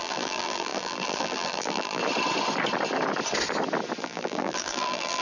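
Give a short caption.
Wood lathe turning a wooden vase blank while a hand-held gouge cuts into the spinning wood: a continuous scraping, rasping hiss of the tool shaving the surface, broken by short catches and ticks.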